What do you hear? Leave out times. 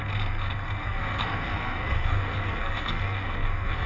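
Steady rush of airflow and airframe vibration from a ParkZone Radian RC glider in flight, with a constant low hum and a few brief clicks.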